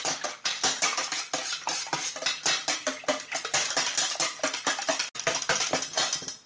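Eggs being beaten by hand with a metal utensil in a stainless steel bowl: quick, rhythmic clinking of metal on the bowl, several strokes a second. It stops shortly before the end.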